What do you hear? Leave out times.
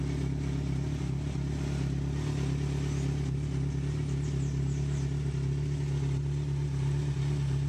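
Kawasaki 1000 motorcycle's inline-four engine idling steadily, with no revving.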